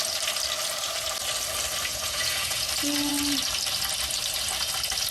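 Hot oil sizzling and crackling steadily around a whole turkey in a turkey-fryer pot. A brief low hum sounds about two and a half seconds in.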